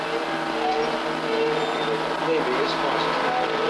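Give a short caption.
A steady engine hum that slowly grows louder, with faint, muffled voices over it.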